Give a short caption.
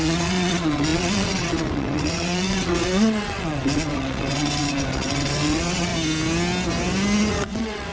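Two-stroke dirt bike engine being ridden hard, its pitch climbing and dropping again and again with throttle and gear changes.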